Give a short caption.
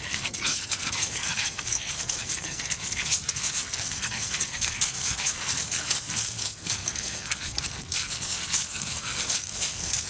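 A pug breathing and panting close up, with many small clicks and rustles throughout.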